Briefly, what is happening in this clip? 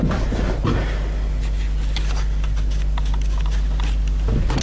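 A few scattered light clicks and knocks of hand work on the upturned mower's plastic deck as a clogged screw head is picked at, over a steady low hum.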